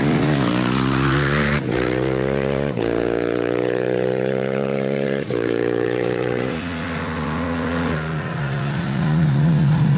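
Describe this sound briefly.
Racing motorcycle engines under hard acceleration up a hill climb course. The revs climb and drop again and again, with a few abrupt breaks.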